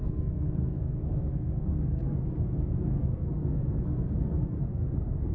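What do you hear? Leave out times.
Icebreaker ship's engine running steadily, a low, even hum.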